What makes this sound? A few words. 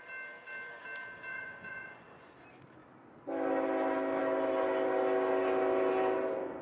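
train horn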